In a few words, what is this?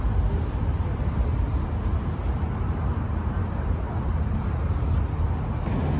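outdoor ambience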